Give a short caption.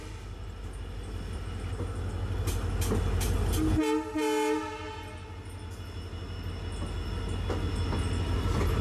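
Departing Indian Railways diesel locomotives sounding their horns.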